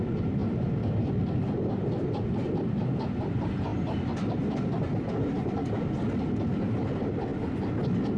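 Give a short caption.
Railway carriages running at speed, heard from on board: a steady rumble with the wheels clattering rapidly over the rail joints.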